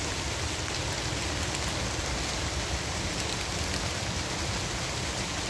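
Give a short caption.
Steady rain falling on the leaves of a forest canopy: an even hiss with a low rumble underneath and a few faint drop ticks.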